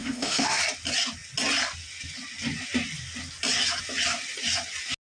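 Spatula stirring and scraping a tomato-and-spice masala in a kadai, with the paste sizzling as it fries on high heat. This is the bhuno stage, cooking until the masala is done and the tomatoes break down. The sound drops out for a moment near the end.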